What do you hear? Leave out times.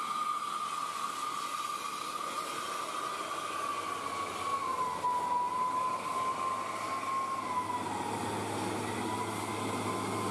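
Diesel engine of a Hino tractor unit hauling a container, labouring up a steep grade in a low gear, with a high whine that wavers in pitch over the engine drone.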